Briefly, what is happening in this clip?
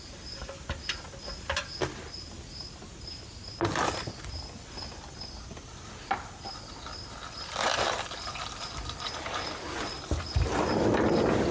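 Scattered clinks and knocks of a socket wrench and drain pan while the engine-oil drain plug of a 2016 Kawasaki Mule Pro FX utility vehicle is taken out.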